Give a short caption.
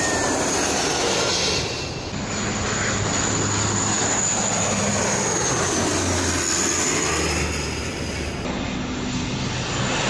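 Jet airliners passing low overhead on landing approach, among them a Boeing 767 and an Airbus A321, in a string of short clips that change abruptly at each cut: loud engine noise with a high, slowly falling fan whine, swelling into a sweeping, phasing whoosh as each aircraft goes over.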